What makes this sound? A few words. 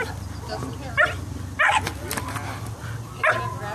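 dog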